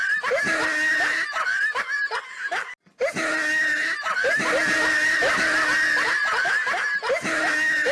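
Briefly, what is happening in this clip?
A very loud, distorted scream-like sound held on one pitch.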